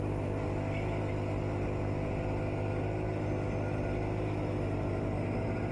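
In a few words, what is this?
go-kart engine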